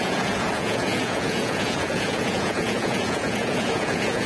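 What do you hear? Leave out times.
Red-and-grey LHB passenger coaches of an express train rushing past close by at about 130 km/h: a loud, steady roar of wheels on rail and rushing air.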